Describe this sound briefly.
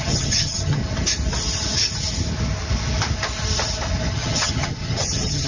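InterCity 125 High Speed Train running at speed over a bridge, heard from outside the coach side: a steady rumble of wheels on rail with irregular sharp clicks scattered through it.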